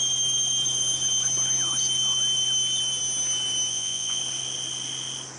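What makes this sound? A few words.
insect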